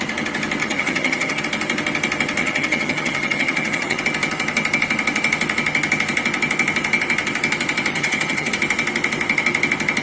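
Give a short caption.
Reciprocating pump test rig running steadily while delivering water, with a rapid, even mechanical knocking and a high whine on top.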